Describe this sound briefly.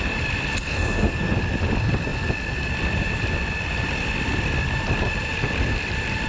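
Onsra Black Carve belt-drive electric skateboard under way: the belt-drive motors whine at a steady pitch over a continuous rumble of the rubber wheels rolling on pavement.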